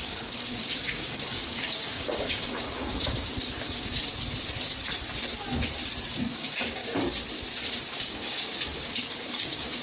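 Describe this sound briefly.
Tofu frying in oil in an aluminium wok, a steady high sizzle, with a few sharp clinks of a ladle against the pot and bowl as greens go into boiling water.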